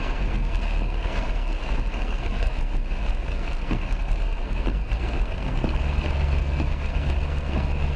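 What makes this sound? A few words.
rain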